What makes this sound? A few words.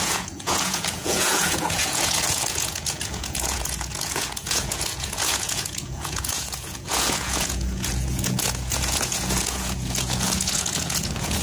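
plastic mailer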